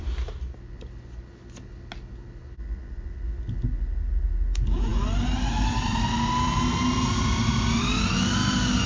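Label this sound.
electric motor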